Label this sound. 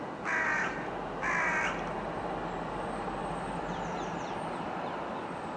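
crow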